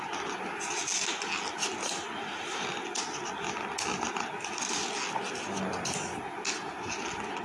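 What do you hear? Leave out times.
Pages of a hardcover picture book being handled and turned.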